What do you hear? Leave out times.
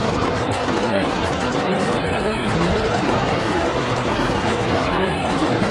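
Steady rushing of a waterfall cascading over rocks into a stream.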